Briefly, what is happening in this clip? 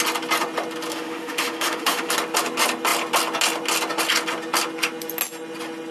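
Metal clicks and clinks of hand work as a bushing and bolt are fitted to an early Ford Bronco's steel front floor brace.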